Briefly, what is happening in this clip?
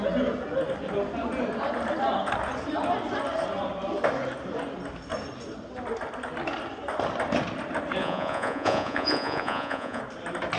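Table tennis balls clicking irregularly off paddles and tables, from several rallies at once, over a background of many people's voices.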